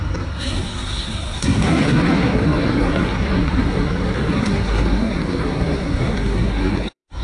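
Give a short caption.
Camping gear being handled and packed: a series of knocks, clatters and scrapes over a steady low rumble.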